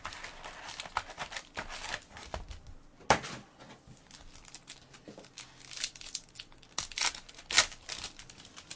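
Foil trading-card packs (Panini Totally Certified) crinkling as they are handled, and a pack's foil wrapper being torn open near the end. The sound is a run of irregular crackles, with a sharp one about a third of the way in and another near the end.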